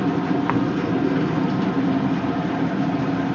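Steady mechanical hum with a few even tones from a Cabela's 36-inch Smoke Station pellet smoker running at its set temperature, its fan going continuously.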